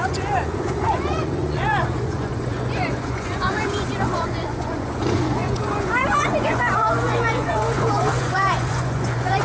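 A motor running steadily at a low pitch, with several people's voices talking indistinctly over it; the voices get busier in the second half.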